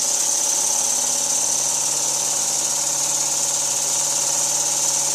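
Small single-cylinder compressed-air engine with a flywheel running steadily at speed off an air blow gun: a continuous mechanical hum under a loud, steady hiss of air.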